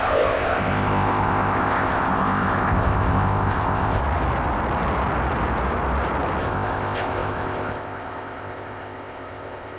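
Rocket engines firing at liftoff: a loud, steady noise, heaviest in the low end. About seven and a half seconds in it drops suddenly to a quieter, more distant sound of the same launch.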